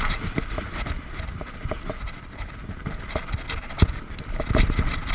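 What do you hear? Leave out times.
Mountain bike rolling down a rough dirt singletrack.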